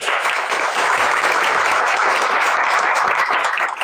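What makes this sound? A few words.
applause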